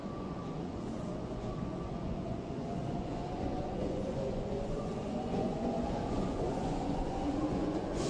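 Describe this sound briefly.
Tobu 20050 series electric train pulling away from a platform. Its inverter-driven traction motors whine in several tones that climb steadily in pitch as it gathers speed, over the rumble of the wheels and a few sharp clicks.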